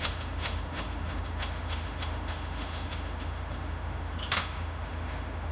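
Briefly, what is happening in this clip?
Irregular sharp clicks and taps over a steady low hum.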